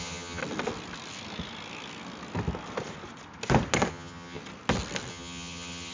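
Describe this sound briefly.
BMX bike rolling on asphalt with its tyres hissing and the freewheel ticking, broken by several sharp knocks of the bike hitting the plywood quarter pipe and landing.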